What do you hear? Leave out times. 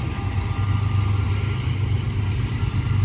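Diesel locomotives of a freight train working upgrade: a steady low engine drone that swells and eases in slow waves, with a light hiss over it.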